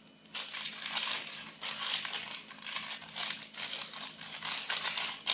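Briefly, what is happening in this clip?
Plastic Oreo cookie wrapper crinkling as it is squeezed and twisted by hand.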